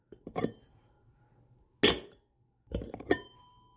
Sound effects > Objects / House appliances
A tin metal lid opening and closing.